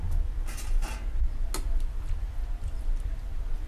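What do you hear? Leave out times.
A metal spoon stirring potato and pea curry in a kadhai, with a few sharp clicks as it knocks against the pan, over a steady low rumble.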